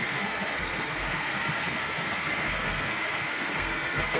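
Food processor motor running steadily, its blade blending a thick cottage cheese mixture in the bowl.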